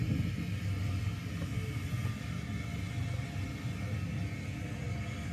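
O gauge model steam locomotive and wagons running along the track close by, a steady low rumble of wheels and motor on the rails.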